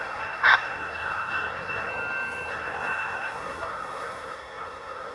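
One short, harsh crow caw about half a second in, over a steady high ringing tone that stops about three and a half seconds in, with faint short beeps repeating through the rest.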